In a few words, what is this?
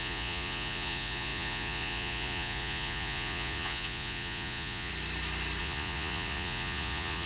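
sawmill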